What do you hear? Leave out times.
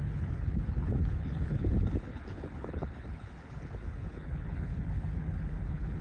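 Boat engine running under wind noise on the microphone.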